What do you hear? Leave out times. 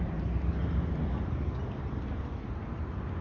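Street traffic noise: a steady low engine hum.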